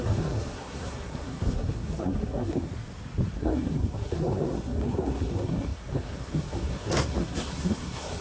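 Wind buffeting the microphone in uneven gusts, with two short crisp sounds about seven seconds in.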